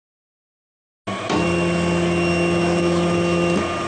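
About a second of silence, then a sharp click and a CTC desktop 3D printer running with a steady hum of several pitched tones, which shift slightly near the end.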